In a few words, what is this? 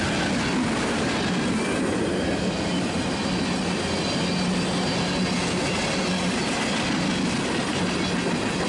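freight train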